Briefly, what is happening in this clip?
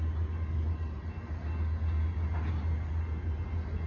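Covered grain hopper cars of a long freight train rolling past: a steady low rumble of wheels on rail.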